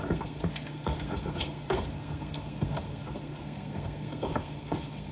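Chicken taquitos frying in oil: irregular pops and clicks over a steady low hum.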